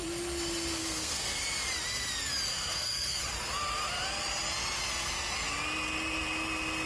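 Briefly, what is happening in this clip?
Electric motors of a Huina remote-control toy excavator whining in spells as it digs, lifts and swings. The pitch steps and glides as each movement starts and stops.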